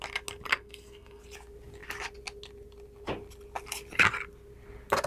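Product packaging being opened and handled by hand: a run of small clicks and rustles, with a few louder taps in the second half.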